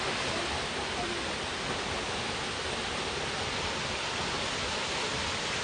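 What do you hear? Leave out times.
Small waterfall spilling over a rock ledge and splashing into a shallow pool.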